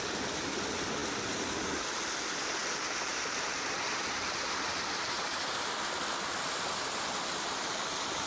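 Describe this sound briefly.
Small forest creek running over rocks: a steady rush of water.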